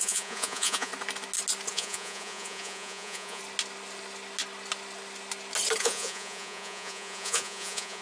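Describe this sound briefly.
Glass jars with screw lids clinking and knocking against each other and a metal tray as they are picked up, turned upside down and set back down.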